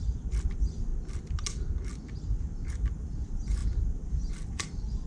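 Light metal clicks and taps at an irregular pace, with two sharper clicks, as a bicycle freehub body and its small steel parts are handled during reassembly. A low steady rumble runs underneath.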